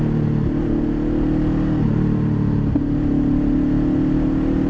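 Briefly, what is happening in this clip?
Honda CBR500R's parallel-twin engine running on the move, its pitch climbing and dropping several times as the bike accelerates and shifts gears in traffic.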